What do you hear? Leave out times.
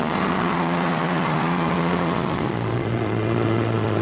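Volvo BM L150 wheel loader's diesel engine running steadily as it drives with a grapple load of logs.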